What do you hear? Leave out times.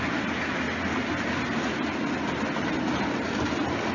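O gauge model trains running on the layout's track.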